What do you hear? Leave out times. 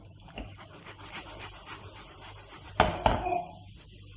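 Kitchenware knocking.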